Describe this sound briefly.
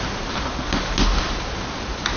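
Fingers percussing the back of a person's chest.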